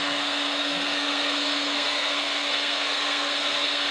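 Powerbor PB100E FRV magnetic drill's electric motor running steadily at speed after spinning up, with a high whine over a lower hum, turning the tap in reverse to back it out of the hole.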